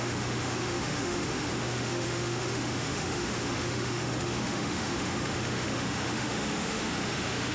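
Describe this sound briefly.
The Nordlicht high-speed catamaran's 5,000 hp engines running at speed: a steady, deafening drone with a low hum, over the rushing hiss of the churning wake.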